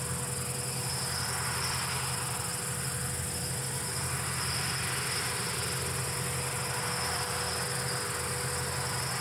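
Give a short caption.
Steady high trilling of field insects over the low, even drone of Palesse GS12 combine harvesters working in the distance.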